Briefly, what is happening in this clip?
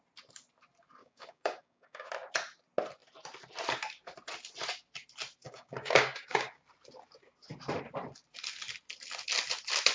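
Trading card packs being torn open and their foil wrappers crinkled.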